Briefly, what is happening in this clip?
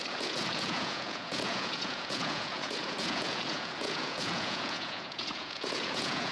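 Starmine fireworks barrage: aerial shells bursting in rapid succession, one sharp report after another.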